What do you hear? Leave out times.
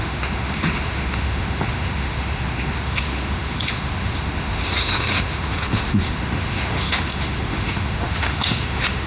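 Close-miked eating of instant ramen noodles: a metal fork clicking and scraping on a wooden board as noodles are picked up, with wet chewing and lip smacks.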